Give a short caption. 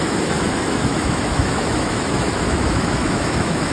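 Waterfall: creek water rushing over worn limestone ledges into a pool, a steady, loud rush.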